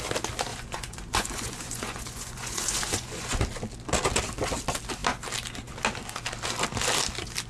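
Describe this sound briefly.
Foil wrappers of 2018 Donruss Football trading-card packs crinkling and tearing as the packs are opened by hand, in an irregular run of crackles.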